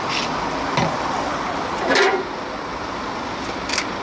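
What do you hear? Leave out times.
Steady street background noise, like passing traffic, with several short knocks and clatters on top.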